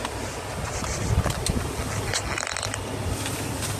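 Low steady hum inside a pickup truck's cabin, with light rustles and clicks from a hand-held phone camera being moved, and a short hiss a little past halfway.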